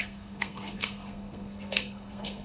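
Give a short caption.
Close-miked mouth sounds of a person eating spicy fire noodles: repeated slurps and wet chewing smacks, over a steady low hum.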